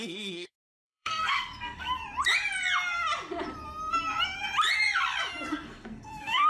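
A Shiba Inu screaming in protest while its paw is held: a string of loud, high-pitched cries that rise and fall, one after another. They start about a second in, after a brief cut.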